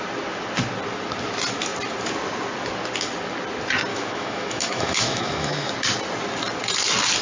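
Trading cards and a foil card-pack wrapper being handled: a scattering of light crackles and clicks, with a short run of crinkling about seven seconds in.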